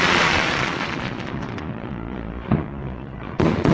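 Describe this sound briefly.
Aerial fireworks bursting: sharp bangs in twos and threes, each trailing off in an echo.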